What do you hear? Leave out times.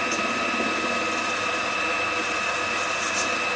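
Sumore 7x12 mini metal lathe running.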